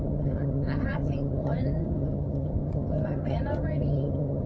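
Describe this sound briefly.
Steady low rumble of road and engine noise inside a moving car's cabin, with a person's voice talking over it.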